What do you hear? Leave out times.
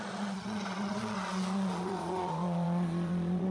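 Turbocharged Honda S2000's four-cylinder engine at full throttle as it accelerates out of a corner.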